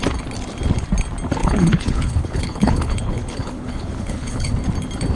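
Mountain bike descending a rocky trail: tyres and frame clattering over loose stones in quick irregular knocks, with a steady wind rumble on the microphone.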